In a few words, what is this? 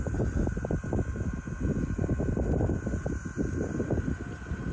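wind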